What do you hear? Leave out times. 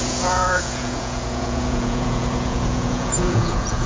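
Caterpillar 140H motor grader's diesel engine running steadily as the grader is driven, heard from inside the cab.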